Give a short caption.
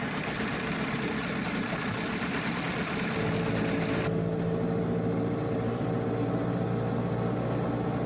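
A boat's outboard motor running under way.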